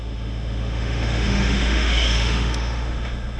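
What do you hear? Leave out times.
New Holland tractor towing a slurry tanker passing close by.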